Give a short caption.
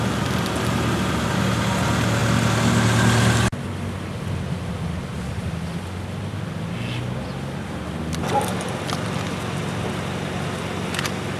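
A motor vehicle engine running steadily with a low hum.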